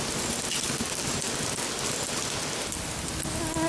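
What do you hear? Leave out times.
Small campfire crackling.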